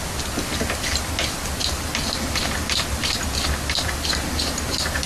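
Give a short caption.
Pin vise turned by hand, its small twist drill bit boring into a red plastic toy figure's leg.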